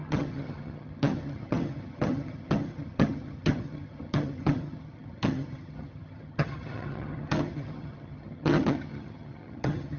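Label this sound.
fireworks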